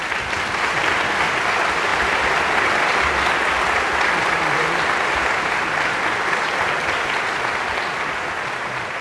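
Audience in a concert hall breaking into steady applause just as the last chord of the performance dies away, easing off slightly near the end.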